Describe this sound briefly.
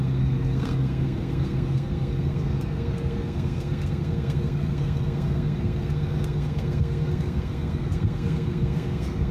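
Steady cabin hum of an Airbus A320 parked before departure.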